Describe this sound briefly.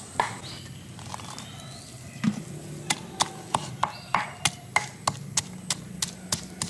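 Wooden pestle pounding garlic and red chillies in a wooden mortar.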